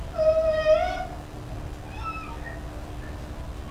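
An animal call: one long, slightly rising cry, then a shorter one about two seconds in, over a faint steady hum.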